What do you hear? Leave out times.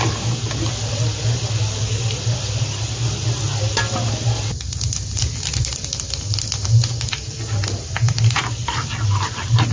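Cubed kohlrabi dropped into hot oil in a nonstick pan, sizzling loudly and steadily.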